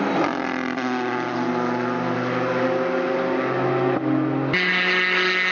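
Ford GT GTE's twin-turbo 3.5-litre V6 race engine running hard as the car passes, its pitch gliding slowly upward. The sound changes abruptly about half a second in and again near the end.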